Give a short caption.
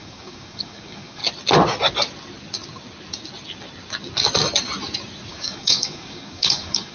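Kitchen shears snipping and a large knife cutting through grilled squid on a wooden cutting board.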